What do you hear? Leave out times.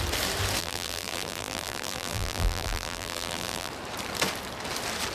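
Plastic packaging crinkling and rustling as a white poly mailer is opened and clear plastic bags are pulled out and handled, a dense, irregular crackle throughout.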